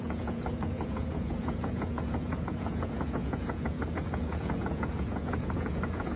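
Huina RC excavators running as they crawl on their tracks: a steady engine-like drone with a regular knocking, about five or six knocks a second.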